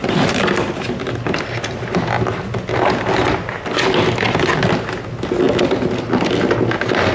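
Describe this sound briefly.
Hands handling and routing plastic-sheathed wiring and connectors under a UTV's front hood: irregular clicks, taps and crinkling rustles, with a few sharper clicks.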